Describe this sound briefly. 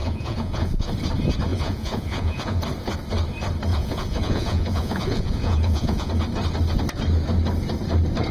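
Kerr Stuart Wren-class narrow-gauge saddle-tank steam locomotive running, heard from its footplate: a steady hiss of steam over a quick, regular beat from the engine.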